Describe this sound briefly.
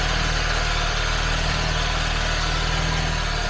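A few soft knocks.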